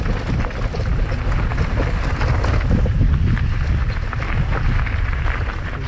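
Wind buffeting the microphone of a mountain bike's on-board camera, over a low rumble with rapid clicking and rattling from the bike rolling over a rough trail.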